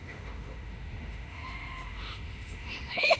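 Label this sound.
chicken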